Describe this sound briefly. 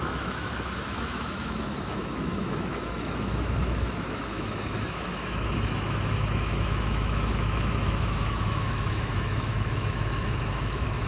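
Road and traffic noise from moving motor vehicles on a paved street.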